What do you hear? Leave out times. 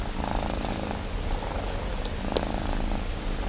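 Siberian kitten purring faintly and steadily while it grooms itself.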